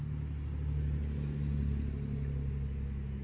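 A low engine hum, steady in pitch, swelling in the middle and easing off near the end.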